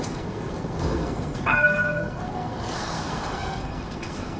Whitehorse Rd, Balwyn VIC, Australia - Exit train, cross road
exiting 109 tram and cross the road in balwyn